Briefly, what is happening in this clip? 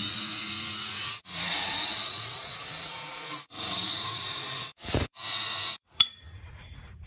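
Angle grinder with a cutting disc biting into a steel bar, its motor whining under the grinding hiss, heard in a string of short cuts with abrupt breaks between them.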